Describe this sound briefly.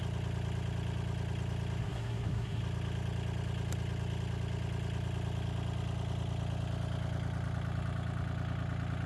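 Compact tractor's engine idling steadily with a low, even hum.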